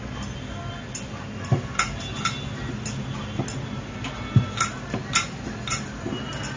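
Wooden rolling pin clicking and knocking irregularly against a wooden rolling board as paratha dough is rolled out, with two louder knocks about one and a half and four and a half seconds in.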